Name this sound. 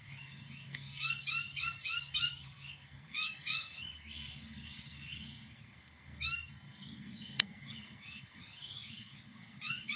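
currawong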